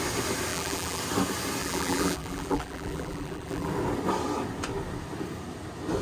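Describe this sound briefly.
Steady hiss of a hot water extraction carpet-cleaning wand spraying and vacuuming.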